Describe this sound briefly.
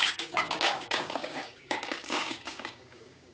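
A small flower pot clattering and scraping on a concrete floor as a dog pushes and bites at it. The sound comes in bursts of rattling.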